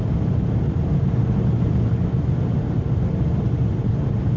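Steady low rumble of a ship's machinery heard below decks, with a faint steady hum.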